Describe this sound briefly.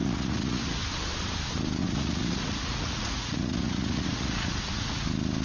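Domestic cat purring softly and steadily.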